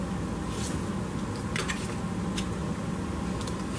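A few light clicks of tarot cards being handled and laid on a table, over a steady low room hum.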